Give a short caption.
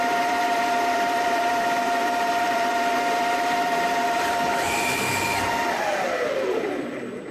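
Milling spindle of a DIY CNC lathe running at a steady high whine with hiss.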